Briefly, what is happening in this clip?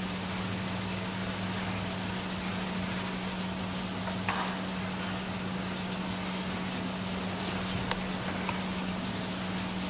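Fingers scratching a cat's head fur close to the microphone: a faint, quickly repeating rustle over a steady low hum.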